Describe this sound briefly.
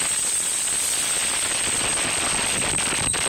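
Container freight wagons of a passing freight train rolling by close at speed.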